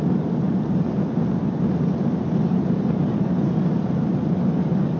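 Airbus A320 airliner heard from a seat over the wing: the engines and airflow make a loud, steady low rumble around the takeoff.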